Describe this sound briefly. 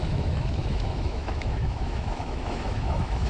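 Wind rushing over the camera microphone as a cyclocross bike rides at speed on a packed-snow course, with a few sharp knocks from the bike and tyres.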